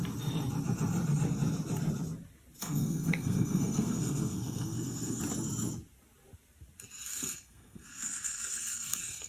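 Hobby servo motors of a 3D-printed robot arm whirring as they drive its joints: two runs of a few seconds each with a brief pause between, stopping about six seconds in, then a fainter sound near the end.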